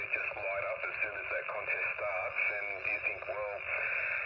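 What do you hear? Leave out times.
Single-sideband amateur radio voice heard through a Yaesu portable HF transceiver's speaker on the 40-metre band. Speech runs on without break over steady band hiss, with the narrow, thin tone of SSB audio.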